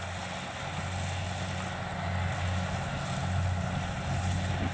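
Kubota DC70 rice combine harvester running steadily as it cuts and threshes rice: a constant low diesel drone with machinery noise over it.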